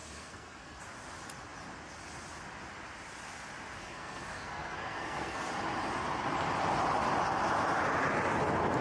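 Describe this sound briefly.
Road traffic: a low background hum.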